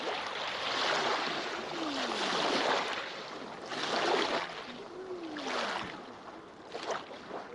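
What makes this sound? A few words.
lake waves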